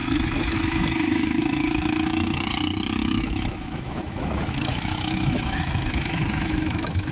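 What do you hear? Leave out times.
Quad bike (ATV) engines running as several quads drive across sand.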